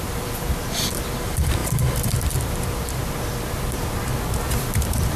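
Computer keyboard typing: a few short runs of keystrokes with pauses between them.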